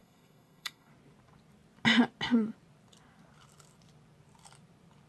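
Person eating cheese-covered fries: faint mouth and fork clicks, and about two seconds in a loud, short two-part throat clearing.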